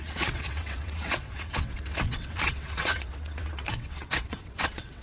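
Dry ivy stems snapping and crackling as dried growth is pulled away by hand: irregular sharp clicks, about two a second, over a low hum that stops about four seconds in.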